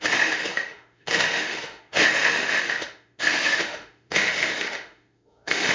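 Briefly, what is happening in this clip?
Mallory hand blender driving its chopper-bowl blade through chunks of fresh coconut in short pulses.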